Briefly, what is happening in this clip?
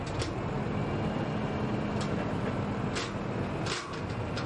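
Dump truck's diesel engine running steadily while its raised bed tips out a load of sand, with a few sharp knocks and clanks from the truck body scattered through.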